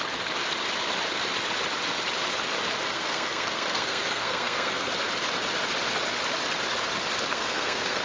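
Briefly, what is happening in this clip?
Water splashing steadily down a small rocky cascade into a pool.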